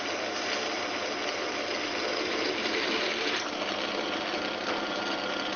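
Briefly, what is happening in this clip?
Clarke CDP352F 16-speed pillar drill running, a cobalt bit cutting 10 mm holes through 5 mm metal flat stock.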